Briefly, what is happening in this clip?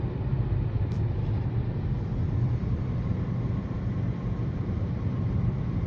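Steady low hum and traffic noise heard from inside a car's cabin as it creeps through a traffic jam.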